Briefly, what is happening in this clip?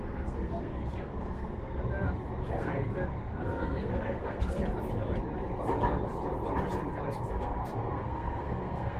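Manchester Metrolink Bombardier M5000 tram running along the track, heard from inside the driver's cab: a steady low rumble of wheels on rail and traction motors with scattered light clicks.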